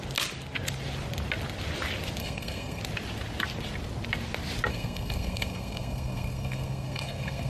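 Small twig-and-stick campfire crackling, with a handful of sharp pops and snaps scattered through; the loudest comes about half a second in.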